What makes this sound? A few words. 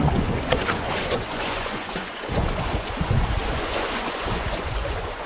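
river water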